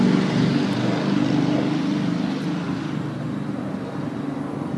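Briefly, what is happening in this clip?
A vehicle passing by.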